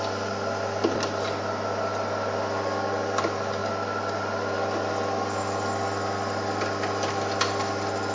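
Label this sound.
lathe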